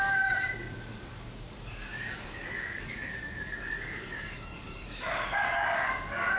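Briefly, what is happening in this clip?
Rooster crowing.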